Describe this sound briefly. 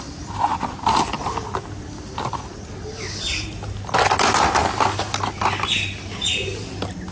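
Plastic toy vehicles being handled, shifted and knocked against each other in a pile, giving scattered light clicks and clatter.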